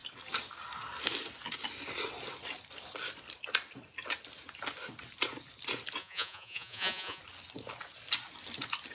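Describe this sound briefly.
Close-miked eating of bone-in meat in chili sauce: wet chewing, biting and gnawing at the meat, heard as a dense, irregular run of mouth clicks and smacks.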